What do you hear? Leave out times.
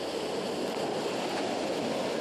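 Sea surf washing on a beach: a steady rushing of waves.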